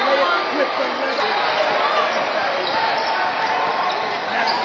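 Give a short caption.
Game sound from indoor basketball: a ball dribbling and bouncing on a hardwood court amid the shouts and chatter of players and spectators, changing abruptly at the edits between clips.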